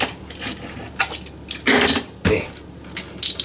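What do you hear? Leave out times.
Small plastic parts of a refrigerator drawer lock being handled, giving scattered light clicks and taps.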